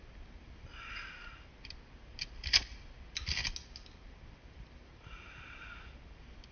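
Metallic clicks and clacks from handling a Remington 870 pump-action shotgun, bunched near the middle, with one sharp loud click about two and a half seconds in.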